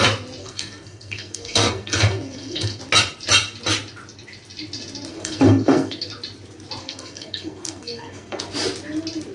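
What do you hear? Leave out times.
Dishes, pots and metal utensils clinking and clattering irregularly in a kitchen, with a faint voice now and then.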